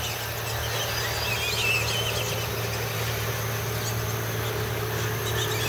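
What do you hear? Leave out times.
Black-bellied whistling-ducks calling.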